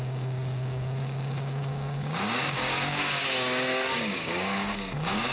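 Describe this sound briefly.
Chevrolet Opala's naturally aspirated 4.1-litre straight-six drag engine revved again and again in rising and falling blips.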